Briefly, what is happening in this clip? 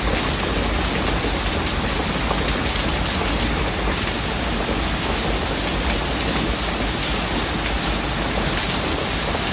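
Steady rain storm pouring down: an even, unbroken hiss of rain with many small drop impacts.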